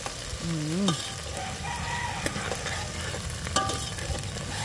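Chopped seasoning frying in hot oil in a metal pot over a wood fire: a steady sizzle, with a spoon stirring and knocking against the pot a few times.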